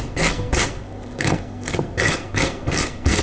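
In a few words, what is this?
grater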